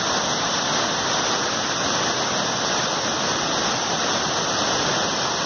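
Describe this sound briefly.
Waterfall cascading over rocks into a pool: a steady, even rush of water.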